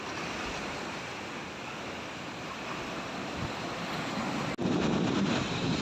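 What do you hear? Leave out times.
Heavy surf breaking over rocks: a continuous churning wash of foam and water.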